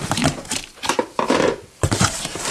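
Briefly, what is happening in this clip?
Cardboard box being opened by hand: the cardboard rustles and scrapes as the flaps are pulled apart, with scattered knocks and clicks.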